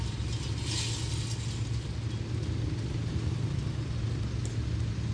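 Steady low rumble of road vehicles idling, with a brief hiss about half a second in.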